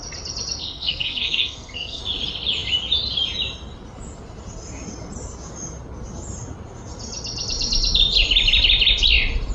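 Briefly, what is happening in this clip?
A songbird singing.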